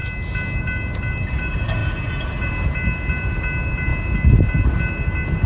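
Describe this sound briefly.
Approaching Amtrak passenger train heard before it comes into view: a low rumble that builds slightly.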